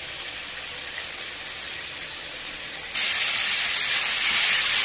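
Ridge gourd pieces frying in hot mustard oil in a kadai, a steady sizzle that turns suddenly louder about three seconds in.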